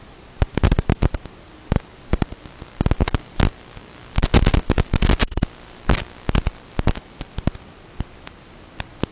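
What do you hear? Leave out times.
Crackling static on the audio track of Skyzone Cobra X FPV goggles recording an analog drone video feed.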